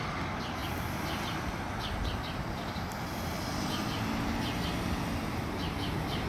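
Steady hum of street traffic, with small birds chirping in short, repeated calls.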